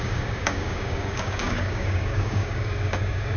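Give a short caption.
Steady low hum of the kitchen with soup simmering in an aluminium yukihira pan on a gas stove, broken by several sharp clinks of a metal ladle against the pan as it is stirred.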